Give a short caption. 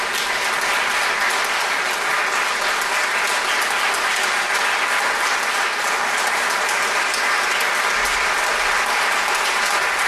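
Audience applauding steadily: the even, dense patter of many hands clapping, holding at one level throughout.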